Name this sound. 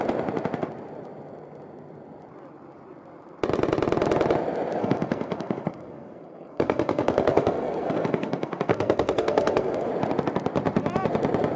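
machine gun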